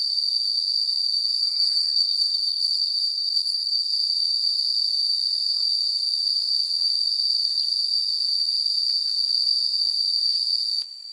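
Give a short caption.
A steady, high-pitched insect chorus drone.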